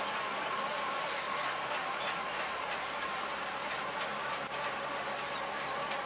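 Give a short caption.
Meyer forage wagon unloading chopped corn silage out its rear door: the floor apron chain and unloading drive clatter steadily over a running tractor engine. The sound fades slowly as the wagon pulls ahead.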